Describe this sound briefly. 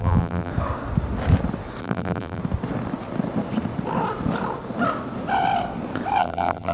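A wolf licking and gnawing at ice on the snow, with soft scrapes and a few sharp clicks.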